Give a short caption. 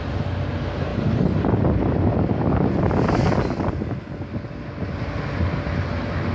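Wind buffeting the microphone over the low rumble of a fishing vessel's engine at sea.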